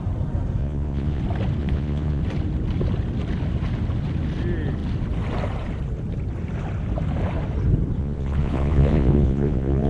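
Wind on the microphone over open river water, a steady low rumble with light water sounds from paddle boards being paddled.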